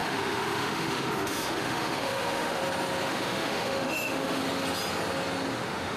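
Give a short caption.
Cat 336E excavator's diesel engine running as the machine travels on its steel tracks, with track clanking and a few sharp knocks.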